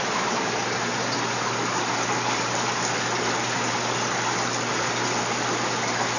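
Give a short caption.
Steady rushing of aquarium water circulation.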